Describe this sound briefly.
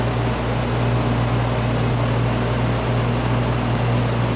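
Steady machine hum with an even rushing, fan-like noise, unchanging throughout.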